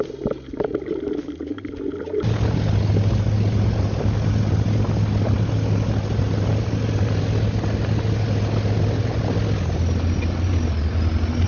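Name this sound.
boat engine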